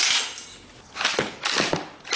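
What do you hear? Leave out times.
Homemade wooden rotary-barrel slingshot minigun firing full auto.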